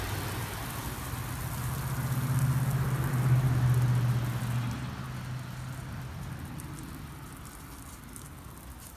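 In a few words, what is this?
garden hose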